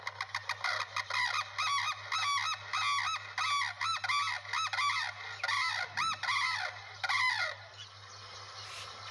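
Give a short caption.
Sarus cranes calling.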